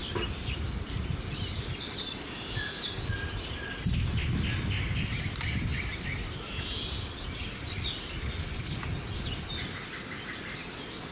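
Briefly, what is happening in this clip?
Several small songbirds chirping and twittering, with many short calls and trills overlapping, over a low rumble that comes and goes.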